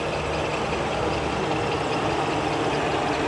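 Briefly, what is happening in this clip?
Engine of a WWII-era British Army truck running at low revs as it drives slowly toward the microphone, growing slightly louder.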